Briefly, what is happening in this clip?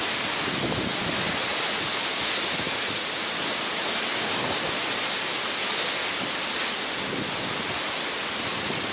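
Cyclone-force wind and heavy rain blowing through trees, a loud steady rushing noise.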